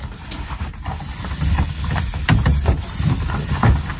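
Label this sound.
water pouring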